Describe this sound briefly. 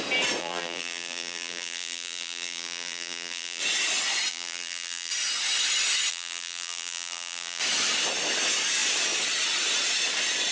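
Freight cars of a Norfolk Southern manifest train rolling past, their steel wheels squealing against the rail in high, steady tones over a continuous rumble of the passing train.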